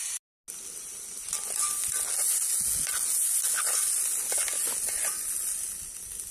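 Raw rice sizzling as it fries in hot oil with toasted garlic in a pot over a wood fire, with the scrape and tick of a utensil stirring it against the pot. The sound cuts out for about half a second near the start.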